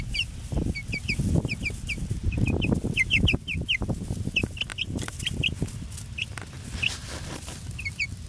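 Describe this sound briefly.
A group of 18-day-old Red Sussex chicks cheeping: short, high, falling peeps in quick runs.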